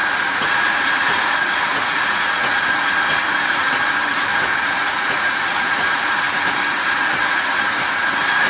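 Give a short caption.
Steady rushing noise of a Metra commuter train running at speed, heard from inside the car, with a steady high whine running through it.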